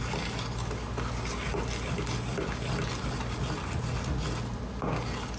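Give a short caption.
A spoon stirring thick homemade gesso paste in a small stainless-steel bowl: soft scraping with a few sharp clinks of spoon against bowl.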